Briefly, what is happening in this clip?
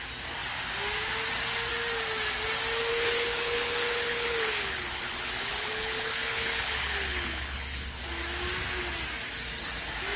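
A steady machine whine over a rushing hiss.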